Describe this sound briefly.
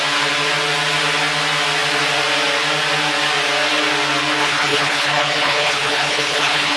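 DJI Inspire quadcopter hovering, its four motors and propellers giving a steady buzz made of several held tones over a hiss.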